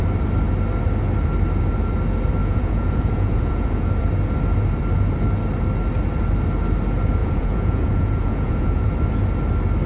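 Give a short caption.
Steady in-flight cabin noise of an Airbus A321neo heard from a window seat beside the engine: the low rumble of its Pratt & Whitney PW1100G geared turbofan and the rush of air, with a steady hum and a higher steady whine running through it.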